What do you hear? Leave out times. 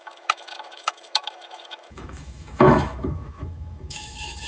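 A clay slab being rolled out on a potter's wheel's metal wheel head with a wooden rolling pin, with several sharp knocks that each leave a short metallic ring and small ticks between them.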